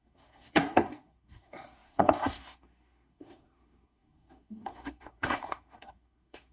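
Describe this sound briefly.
Paper takeout packaging and plastic wrap rustling and crinkling as they are handled at a table, with scattered knocks and clicks.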